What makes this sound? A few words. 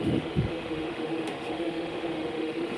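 machine hum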